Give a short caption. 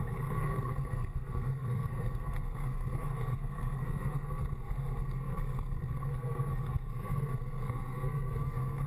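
Steady wind rush on a GoPro's microphone, with tyre rumble from a road bicycle rolling on pavement: a constant low noise.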